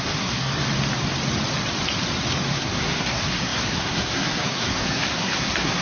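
Steady hiss of light rain falling on pavement and leaves, with a faint low hum underneath in the first half.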